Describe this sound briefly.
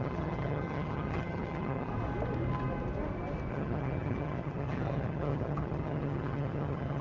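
Steady outdoor background noise with a low rumble and indistinct voices of people around.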